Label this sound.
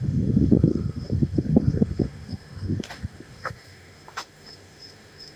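insect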